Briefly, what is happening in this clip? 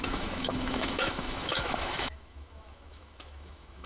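Hikers' footsteps crunching and scuffing on a dry dirt trail strewn with leaves and twigs, with dense sharp clicks.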